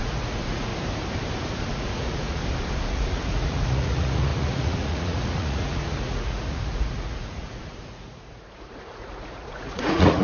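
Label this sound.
water splash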